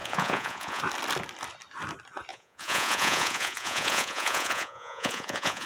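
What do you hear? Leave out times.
A clear plastic bag crinkling and rustling as it is handled.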